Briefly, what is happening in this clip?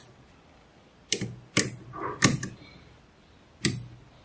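Small neodymium magnet balls clicking sharply as they snap together and are pressed into place by hand, in irregular runs of clicks.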